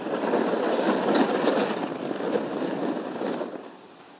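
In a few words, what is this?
snowboard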